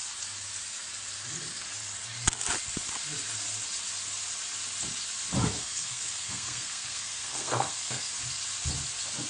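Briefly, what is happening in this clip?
Diced carrots and potatoes sizzling steadily in oil in a frying pan.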